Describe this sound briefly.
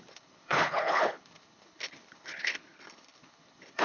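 Tins of milk and other groceries taken off a cupboard shelf and set down one by one on a kitchen worktop: about six separate knocks and scrapes.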